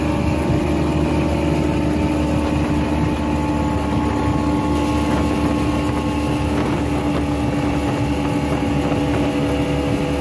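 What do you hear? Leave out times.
Speedboat outboard engine running steadily at cruising speed, a constant engine drone.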